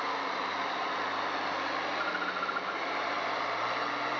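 Turbocharged diesel engine of an International Harvester farm-stock pulling tractor running steadily at full throttle under heavy load as it drags the weight-transfer sled.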